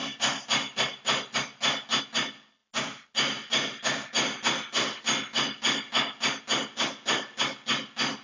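Wooden meat mallet pounding a pork fillet wrapped in cling film on a chopping board, flattening it to an even thickness. A steady run of blows about three or four a second, with a brief pause about two and a half seconds in.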